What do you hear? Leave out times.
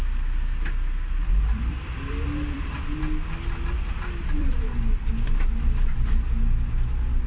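City bus under way: a steady low engine rumble.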